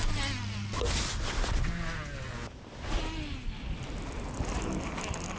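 A steady low hum that stops about half a second in, followed by two sharp knocks less than a second apart.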